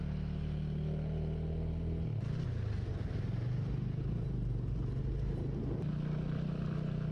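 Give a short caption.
Motorcycle engine running under way, its revs rising and falling repeatedly with throttle and gear changes.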